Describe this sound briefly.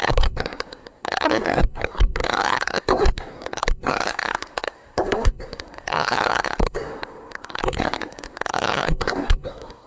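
Fireworks going off: a rapid barrage of sharp bangs and crackling.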